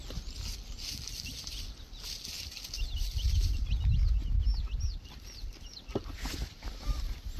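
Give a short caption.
Birds chirping in quick, high calls throughout, with a low rumble that swells and fades at times.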